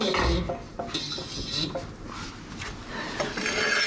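Steel clinks and knocks from a hole-punch and flanging die being worked in a 20-ton workshop press: a sharp knock just after the start, lighter clicks, then a louder metallic clatter near the end.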